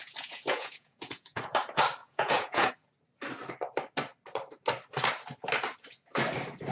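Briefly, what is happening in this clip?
Hockey card packs being opened and the cards handled by hand: irregular bursts of crinkling and rustling packaging and cards, with short pauses between.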